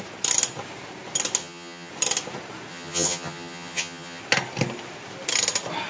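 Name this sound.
ratchet wrench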